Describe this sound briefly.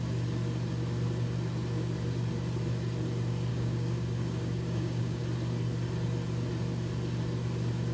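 Steady, unchanging hum of an electric fan motor running.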